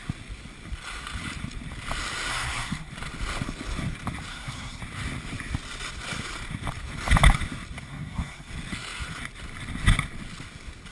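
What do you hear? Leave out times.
Skis sliding and scraping over packed snow on a downhill run, with wind rushing over the camera's microphone.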